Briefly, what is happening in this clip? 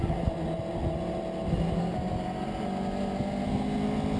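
Racing pickup truck's engine heard from inside the cab at full race pace. Its pitch climbs under throttle and drops back several times as the driver shifts and lifts for corners.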